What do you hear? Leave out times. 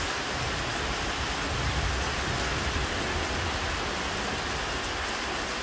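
Steady rain falling.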